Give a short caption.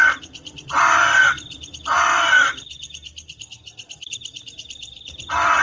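Crows cawing.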